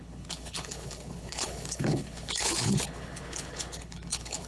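Foil wrapper of a 2012 Panini Cooperstown baseball card pack crinkling and crackling as it is handled and torn open, with scattered small clicks and the loudest rustle about two to three seconds in.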